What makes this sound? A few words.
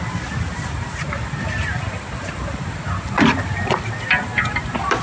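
rooster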